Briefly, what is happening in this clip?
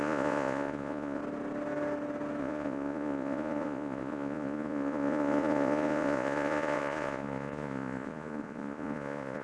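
Holden Commodore V8 race car engine heard from inside the cockpit, accelerating hard through the gears.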